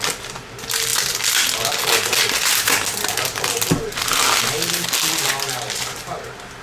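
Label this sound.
card pack wrapper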